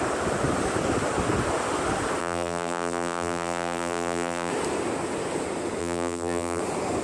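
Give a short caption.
Ocean surf breaking and washing up a sandy beach, a steady rushing noise, with wind on the microphone.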